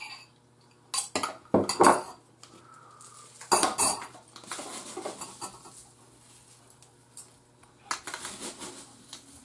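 Metal spoons knocking and scraping against bowls while stuffing ingredients are scraped out and mixed. There are several sharp clinks, the loudest about one and a half seconds in and again about three and a half seconds in, with softer scraping between them.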